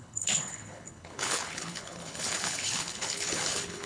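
A sharp click, then patchy rustling and swishing as a feather wand cat toy is swept about over a rug.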